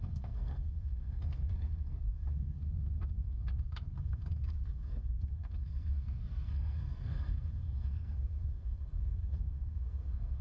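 Light clicks and taps of hands working at the back of a truck camper, fishing an electrical cable up through a hole, over a steady low rumble.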